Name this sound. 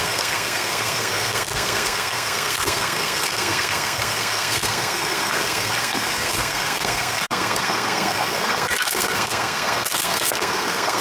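knocking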